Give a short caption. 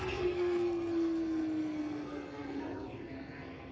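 Jet aircraft passing low overhead and flying away.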